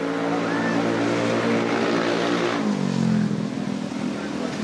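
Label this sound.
vehicle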